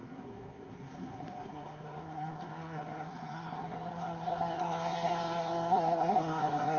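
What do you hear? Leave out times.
Off-road car's engine revving hard under load on a muddy course.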